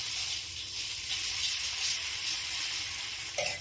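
Dosa batter sizzling steadily on a hot griddle as the back of a ladle spreads it out in circles, with one brief knock near the end.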